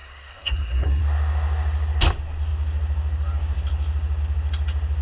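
Fire engine's diesel engine starting up, heard from inside the cab: it catches with a sudden rise less than half a second in, then idles with a steady, deep, evenly pulsing rumble. A sharp knock comes a little past the midpoint.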